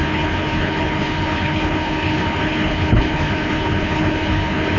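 Steady electrical hum and hiss of the recording setup, with one brief knock about three seconds in.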